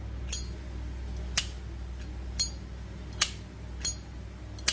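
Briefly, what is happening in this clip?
Solid brass Zippo lighter's lid and hinge being flicked open and snapped shut over and over.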